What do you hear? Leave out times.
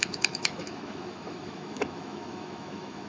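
Small scissors snipping the cotton wick ends on a dripper's coil deck: a series of short, sharp snips, in little clusters of two to four.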